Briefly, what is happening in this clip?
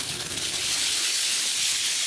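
Bachmann N-scale Empire Builder electric model train running on its track: a steady whirr from the small motor with fast, even clicking of the wheels on the rails.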